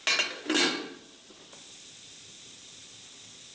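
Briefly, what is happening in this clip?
A kitchen knife chopping onion on a wooden cutting board: a few separate cuts.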